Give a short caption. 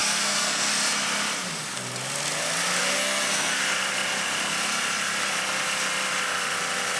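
Jeep Grand Cherokee ZJ's engine running hard under load as it works through mud, its revs held steady.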